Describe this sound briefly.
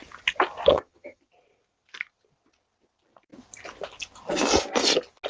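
Close-miked wet chewing and mouth sounds from eating spicy soft-tofu noodle soup, in spells of quick smacking clicks.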